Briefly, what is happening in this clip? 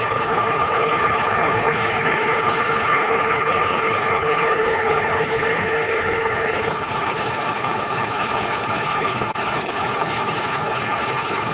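Colchester Mascot 1600 gap bed lathe running with no load, its spindle and chuck turning. The headstock gears give a steady whine of several tones.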